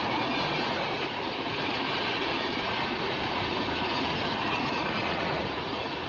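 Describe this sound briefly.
Express passenger train passing at speed close by.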